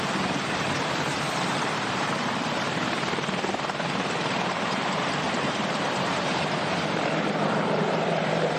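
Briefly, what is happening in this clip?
AH-64D Apache attack helicopters running, with a steady, continuous rotor and engine noise from their twin turboshaft engines and main rotors.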